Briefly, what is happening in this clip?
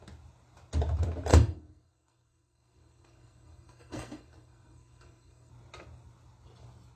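Kitchen handling noises: scattered light knocks and clicks over a steady low hum.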